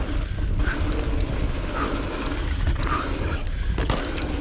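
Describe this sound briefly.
The mid-drive motor of a Commencal Meta Power 29 electric mountain bike whines in pulses as the rider pedals. It sits over the rush of wind on a chest-mounted action camera and the noise of tyres on a dry dirt trail, with scattered clicks and rattles from the bike over bumps.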